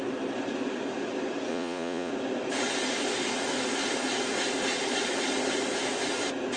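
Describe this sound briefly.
Airbrush spraying paint in bursts of hiss.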